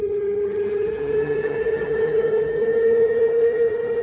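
A man's voice singing one long, very pure held note, high and almost whistle-like, that drifts slowly upward in pitch.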